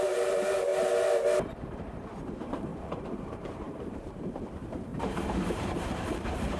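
Steam locomotive's whistle sounding one blast of about two seconds, a chord of several pitches, followed by the steady running noise of the train on the rails, heard from aboard the train.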